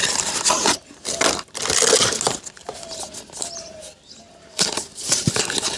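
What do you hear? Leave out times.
Cardboard and paper packaging being handled: a retail box slid out of a corrugated cardboard sleeve.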